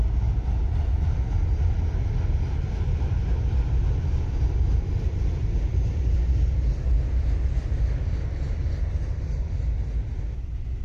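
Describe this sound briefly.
Norfolk Southern freight train's autorack cars rolling past at close range.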